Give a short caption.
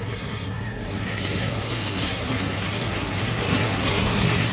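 GE diesel-electric locomotives lead an intermodal freight train working upgrade, their engines' low drone growing steadily louder as the lead unit draws close and passes.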